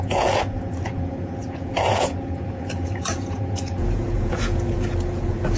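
Two short slurps of ramen noodles, then a sharp click of metal chopsticks against the ceramic bowl about three seconds in. After that comes a steady low hum, with faint scrapes of a wooden spatula in a frying pan.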